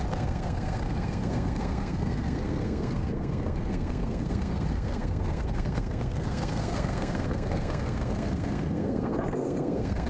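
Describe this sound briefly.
Go-kart at speed on an indoor track, heard from a helmet-mounted camera.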